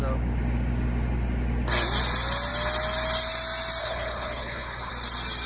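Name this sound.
arc welding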